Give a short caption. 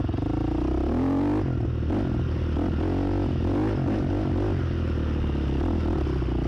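Dirt bike engine running hard on a wooded trail, its pitch rising and falling repeatedly as the throttle is worked over uneven ground.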